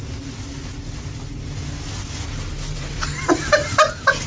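Steady low hum of a moving passenger elevator. Near the end come several short bursts of women's laughter and brief vocal sounds.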